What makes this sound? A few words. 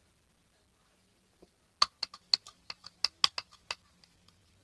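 plastic spoon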